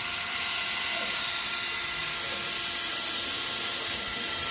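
APR AP17 cordless battery drill running at steady full speed, its bit boring into solid steel: an even motor whine over a hissing grind of metal being cut.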